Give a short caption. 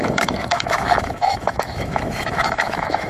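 Handling noise of footsteps on concrete and a plastic cooler box being handled.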